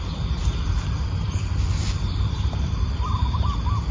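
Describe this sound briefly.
Rural outdoor ambience: a steady high insect drone over a low rumble.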